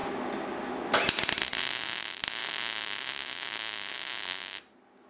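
MIG welder arc crackling steadily as a bead is laid joining a steel hinge to a steel plate, starting about half a second in after a softer rushing noise and cutting off abruptly near the end.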